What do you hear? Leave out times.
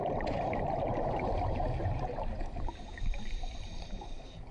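Scuba diver breathing through a regulator underwater.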